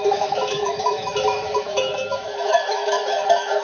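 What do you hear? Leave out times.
Many sheep bells on a flock of ewes on the move, clanking and ringing together in a continuous jangle.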